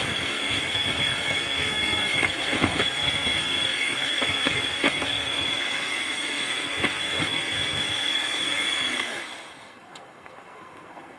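Electric hand mixer running steadily with a high motor whine as its beaters whisk cake batter in a steel bowl, with a few light knocks. It is switched off about eight and a half seconds in and winds down to silence.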